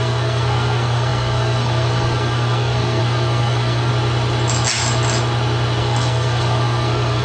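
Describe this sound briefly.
Table saw running with a carbon steel dado set spinning, a steady motor hum.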